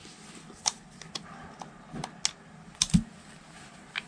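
Scattered faint clicks and ticks of a T10 Torx driver and small steel screws as the optic cover plate screws are backed out of a Springfield Prodigy DS pistol slide, with a louder pair of clicks and a soft knock about three seconds in.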